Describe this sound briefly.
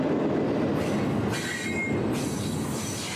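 Double-stack intermodal well cars rolling past close by: a steady rumble and clatter of steel wheels on rail, with high-pitched wheel squeals now and then.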